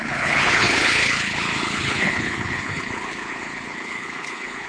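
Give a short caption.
Road traffic.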